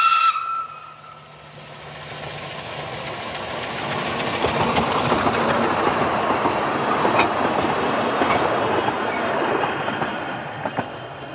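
Isle of Man Railway narrow-gauge steam train: the locomotive's whistle ends about half a second in, then the train comes up and runs close past, loudest in the middle, with a few sharp clicks of its wheels over the rail joints, and fades as it draws away.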